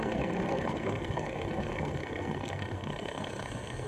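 Underwater sound picked up through an action camera's waterproof housing: a scuba diver's exhaled bubbles rising from the regulator, an even crackling noise with scattered clicks.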